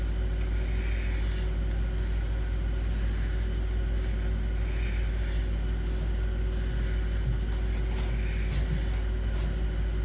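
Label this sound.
marker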